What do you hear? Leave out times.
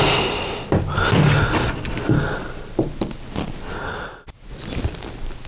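Plastic housing of a hot air rework wand being pried at and handled, its glued halves resisting.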